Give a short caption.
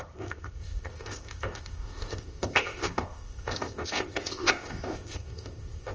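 Irregular clicks, taps and rattles of plastic wiring-harness connectors and cables being handled and routed in a car's engine bay, over a low steady hum.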